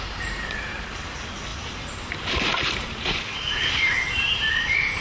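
Woodland ambience with small birds chirping in short calls, mostly in the second half. A brief rustling crunch about two and a half seconds in is the loudest sound, with a smaller one just after.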